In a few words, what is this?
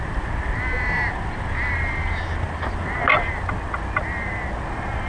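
bird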